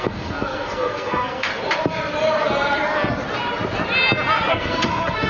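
Thuds on a wrestling ring's canvas, two sharp ones close together about one and a half seconds in and a few lighter ones, over a hall full of crowd voices and shouts.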